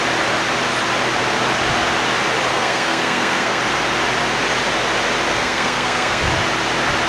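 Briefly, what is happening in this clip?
Steady hiss with a faint low hum underneath, unchanging throughout: background noise of the room and sound system with no one speaking.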